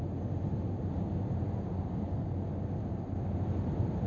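Scania R 500 truck with a 13-litre straight-six diesel cruising at motorway speed, heard from inside the cab: a steady, low engine hum blended with tyre and road rumble.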